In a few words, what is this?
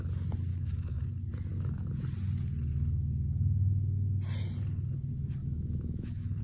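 cat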